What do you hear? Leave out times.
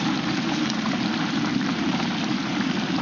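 Chicken deep-frying in a large cauldron of oil.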